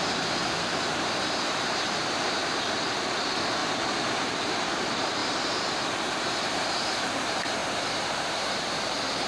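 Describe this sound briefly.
Steady rushing of the flood-swollen Shimanto River, fast muddy current churning and breaking over bankside rocks.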